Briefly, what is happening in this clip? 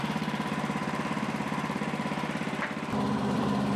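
Wood-Mizer LX55 band sawmill running.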